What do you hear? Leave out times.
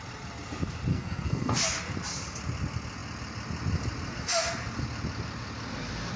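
School bus engine idling steadily, with sharp hisses of air let out by its air-brake system.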